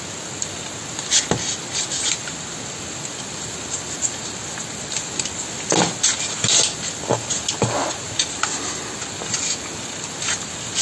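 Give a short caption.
Small handling noises from the plastic frame and parts of a Tokyo Marui M9 electric airsoft pistol being worked on by hand: scattered light clicks and taps.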